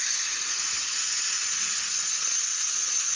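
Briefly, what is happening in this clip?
Cartridge tattoo machine running steadily as it lines a tattoo.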